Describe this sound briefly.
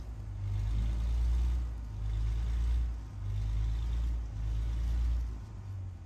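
Heavy low rumble of Brill interurban car 120 straining against the coupled Whitcomb diesel locomotive.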